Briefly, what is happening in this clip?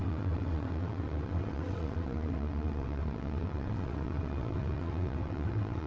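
Interior of a first-generation MTR M-train running at speed: steady rumble of wheels on track with the whine of its traction motors, a few tones slowly shifting in pitch.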